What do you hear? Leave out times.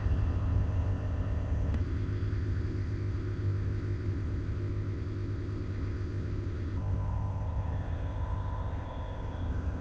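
Gepard self-propelled anti-aircraft gun's diesel engine running at a steady idle, a deep even hum.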